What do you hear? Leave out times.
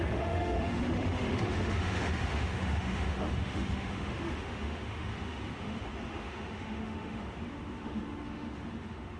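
H-set electric multiple unit pulling away from the platform.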